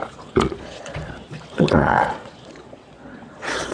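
Eating sounds of people eating rice and fish curry by hand from steel plates, mouth and wet food noises: a few sharp smacks early on, a louder burst about two seconds in, and a breathy hiss near the end.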